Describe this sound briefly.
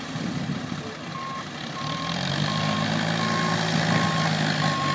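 Harlo rough-terrain forklift working.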